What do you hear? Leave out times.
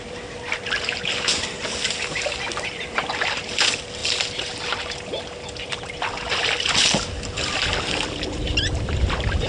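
Outdoor ambience picked up by a fixed wildlife-camera microphone.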